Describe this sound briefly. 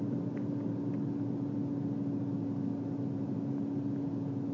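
Light single-engine piston plane's engine and propeller droning steadily in the cockpit during the approach to landing, with a steady hum that drifts slightly lower over the span. A few faint clicks sound over it.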